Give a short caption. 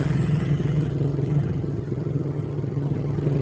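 Motorcycle ridden along a road, heard from on board: the engine runs steadily under a rush of wind on the microphone.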